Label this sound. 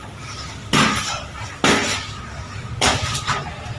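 knock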